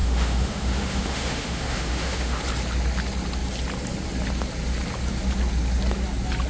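An engine running steadily: a deep, even rumble with a faint hum above it, and scattered light clicks.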